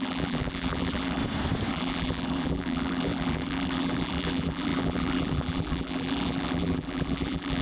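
Boeing 777-300ER's GE90 jet engines running with a steady drone as the airliner rolls down the runway on its take-off roll. Strong wind buffets the microphone, adding a fluttering low rumble and scattered crackles.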